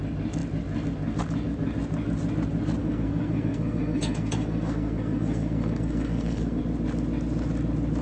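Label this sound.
truck engine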